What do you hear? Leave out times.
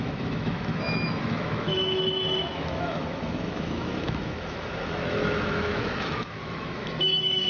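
Steady road-traffic noise with about five short vehicle horn toots scattered through it.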